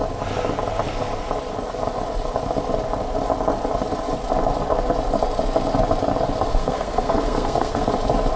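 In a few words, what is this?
sound-design drone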